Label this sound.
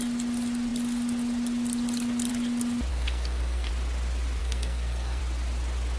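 keyboard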